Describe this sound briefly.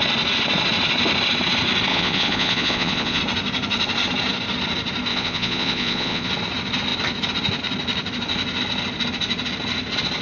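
Steam hissing from the pressure valve of a Cuchen IH electric pressure rice cooker as it cooks sticky rice under pressure.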